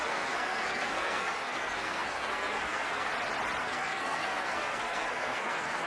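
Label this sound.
applause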